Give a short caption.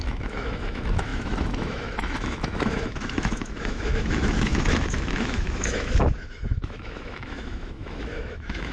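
Mountain bike with 29-inch Maxxis Assegai Double Down tyres riding fast down a dirt trail: a continuous rush of tyre and trail noise with a heavy low rumble.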